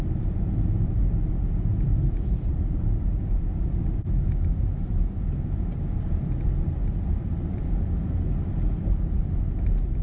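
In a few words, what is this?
car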